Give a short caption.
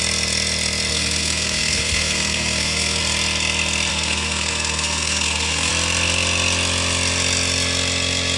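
Small engine of a backpack power sprayer running steadily under load while it blows a pesticide mist, its pitch shifting slightly a few times.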